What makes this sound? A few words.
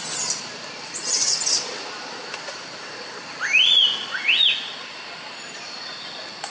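baby monkey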